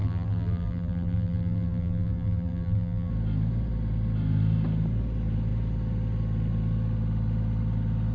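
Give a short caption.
Yanmar ViO10-2A mini excavator's small three-cylinder diesel engine running steadily while the hydraulics are worked.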